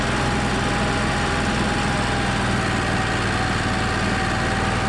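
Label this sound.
generator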